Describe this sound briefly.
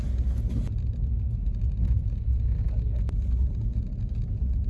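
Steady low road rumble heard inside the cabin of a moving car.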